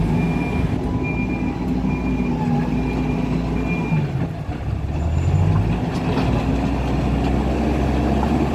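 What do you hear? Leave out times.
Hidromek 102B backhoe loader's diesel engine revving up and down repeatedly as it works.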